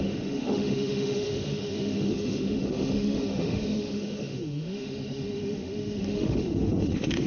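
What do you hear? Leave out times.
Sea-Doo personal watercraft engine running under way, its pitch rising and falling with the throttle.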